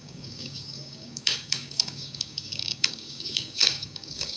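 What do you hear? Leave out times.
Plastic wedges of a 48-piece Rubik's Snake twist puzzle clicking as they are turned against each other and snapped into new positions.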